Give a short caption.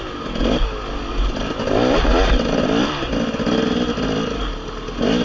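Off-road dirt bike engine revving up and down in short bursts as it picks its way over rough, rocky trail, with thumps and clatter from the bike hitting the ground.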